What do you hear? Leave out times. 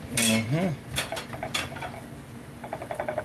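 Scattered clinks and knocks of a utensil against glass dishes while fritters are set on a glass plate around a glass bowl.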